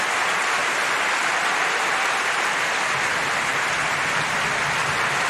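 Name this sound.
audience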